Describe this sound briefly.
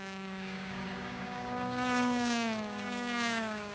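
Touring cars racing past on the circuit, their engines repeatedly climbing and dropping in pitch as they accelerate and go by, several times over.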